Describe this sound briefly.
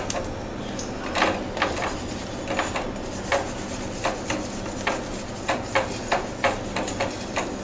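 Steel spoon tapping and scraping against a non-stick tawa while pressing and turning a frying paratha.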